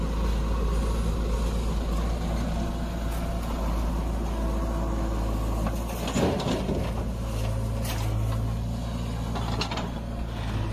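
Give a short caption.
Heavy diesel engine running steadily.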